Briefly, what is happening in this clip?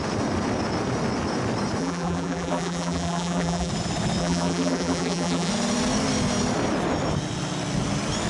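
Quadcopter's four Sunnysky 2212 1400Kv brushless motors spinning 8x4.5 propellers in flight, a steady buzz whose pitch rises and falls with the throttle.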